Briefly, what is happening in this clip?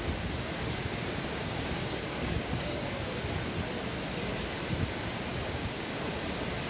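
Small waterfall pouring over a stone weir into a pool: a steady, even rush of falling water.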